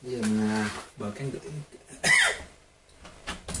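A man coughs once, sharply, about two seconds in, just after a couple of spoken words. A few faint clicks follow near the end.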